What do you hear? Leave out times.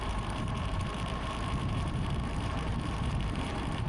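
Motorcycle engine running steadily on the move, with a constant low wind rumble on the microphone.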